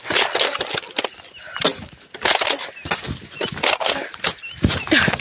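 Irregular thuds and rustling of someone running through grass and brushing past leafy bushes, several hits a second.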